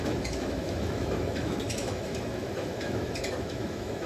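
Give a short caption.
A wind-driven corn mill's machinery running while milling: a steady rumble of the turning millstones and gearing, with a constant light clatter throughout.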